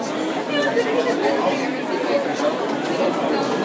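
Indistinct chatter of many people talking at once in a large indoor hall, at a steady level with no single voice standing out.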